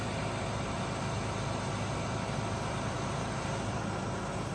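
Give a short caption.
Freightliner Columbia truck's Detroit Series 60 six-cylinder diesel running steadily, driving the hydraulics of a HIAB 322E knuckleboom crane as the boom is folded in.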